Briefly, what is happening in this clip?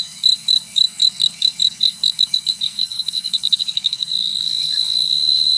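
Cricket chirps over a steady background hum.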